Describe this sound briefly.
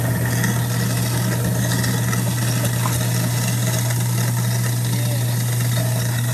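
Kitchen-sink garbage disposal motor switched on and running with a steady hum, grinding up lemons to clean its blades.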